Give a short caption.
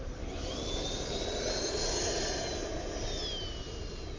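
Twin 64 mm electric ducted fans of an Arrows F-15 model jet whining and hissing in a flyby.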